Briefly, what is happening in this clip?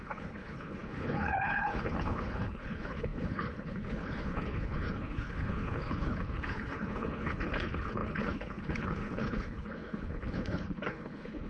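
Mountain bike riding fast down a dirt singletrack: tyres rolling over the dirt with steady wind on the microphone, and frequent knocks and rattles from the bike over roots and bumps.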